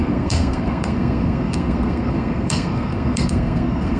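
A steel lock pick and tension tool working the pins of a Kwikset pin-tumbler lock during single pin picking, giving a few faint, sharp clicks at irregular intervals.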